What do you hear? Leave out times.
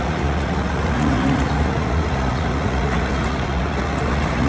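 Heavy truck engines running steadily.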